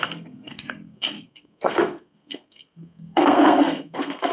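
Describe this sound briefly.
Electric pedestal fan running.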